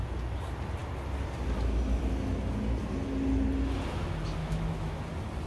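Steady low rumble of city street traffic, with a vehicle engine humming through the middle and a few light knocks.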